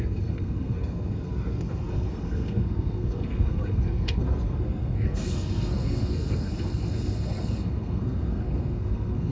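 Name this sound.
train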